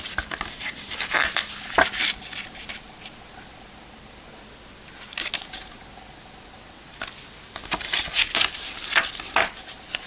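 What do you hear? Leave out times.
Pages of a paper CD booklet being turned by hand: two spells of paper rustling with sharp snaps.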